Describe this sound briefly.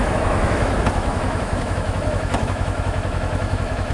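Kawasaki Ninja 400 parallel-twin engine heard from the saddle as the bike rolls on and slows, the sound easing off gradually.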